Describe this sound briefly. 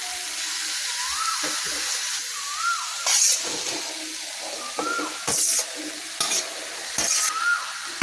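Tomato masala sizzling steadily in a metal kadai while cooked rice is tipped in and mixed with a steel spatula, which scrapes against the pan about half a dozen times.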